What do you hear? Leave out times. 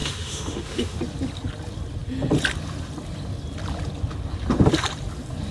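Small boat being rowed.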